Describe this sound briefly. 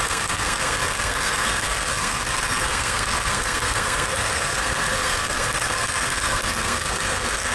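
A steady stream of water from a toy-sized, motor-driven model pump splashing onto wet soil and into a muddy puddle, with a steady higher hum running underneath.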